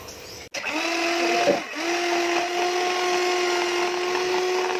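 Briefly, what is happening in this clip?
A 300-watt electric hand mixer beating raw eggs in a plastic bowl: a steady motor whine with the beaters whirring through the liquid.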